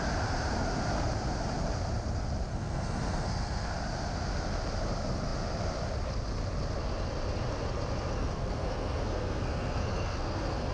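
Steady, loud wind rush over a wing-strut-mounted camera, with a Cessna 140's engine and propeller running underneath as the plane rolls along the runway.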